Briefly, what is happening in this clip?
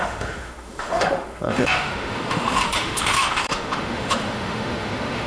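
Metal knocks and clinks of an exhaust pipe being pushed onto a catalytic converter's outlet and the joint's clamp hardware being handled.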